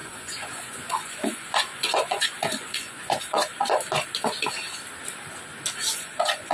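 Chopsticks clicking against a rice bowl during eating: short, light, irregular clicks, coming in a run from about one and a half seconds in and again near the end.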